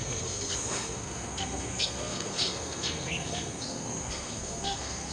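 Steady high-pitched insect trill, with short bird chirps scattered through it.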